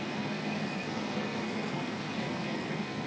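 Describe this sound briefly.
Steady jet airliner cabin noise, the engines and cabin air running together, with a low hum and a thin, steady high whine over it.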